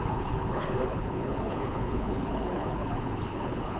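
Small vintage coach's engine running as it drives away over cobbles: a steady, even engine noise.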